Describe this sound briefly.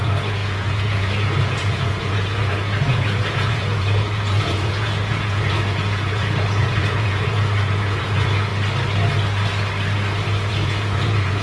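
Aquarium equipment running: a steady low hum with water trickling and bubbling, unchanging throughout.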